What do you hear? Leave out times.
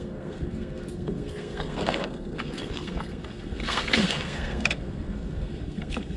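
Water splashing as a bass thrashes at the surface beside a kayak and is scooped into a landing net.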